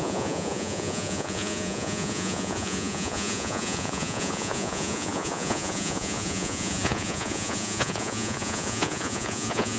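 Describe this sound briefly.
Motorboat engine running steadily while towing a banana boat, with wind buffeting the microphone and water rushing in the wake.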